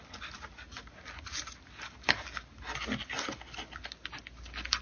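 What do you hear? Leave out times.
Origami paper rustling and crinkling as hands fold and tuck the pointed green leaf pieces of a modular paper lotus: an irregular run of small crackles with a few sharper snaps.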